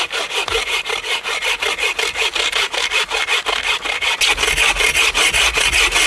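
Agawa Canyon Boreal 21 folding bow saw cutting through a dead fallen log in quick, even back-and-forth strokes, growing louder about halfway through.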